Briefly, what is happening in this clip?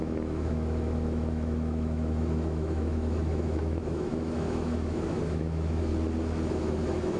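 Cessna 172's piston engine and propeller heard from inside the cockpit, running steadily at a lower pitch.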